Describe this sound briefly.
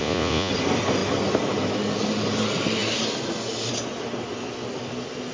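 Manx Electric Railway tram car 20 pulling away.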